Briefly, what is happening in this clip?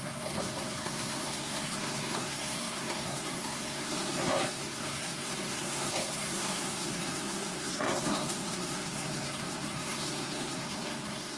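Sliced garlic sizzling in oil in a frying pan over a gas flame, stirred with wooden chopsticks that click against the pan now and then.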